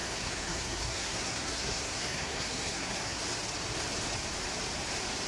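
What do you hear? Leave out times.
Boeing 737-900ER's twin CFM56-7B turbofans at takeoff power during the takeoff roll: a steady roar.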